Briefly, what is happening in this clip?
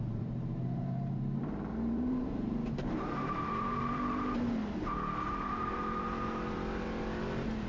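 Plymouth Superbird's V8 running while the car is driven, heard from inside the cabin.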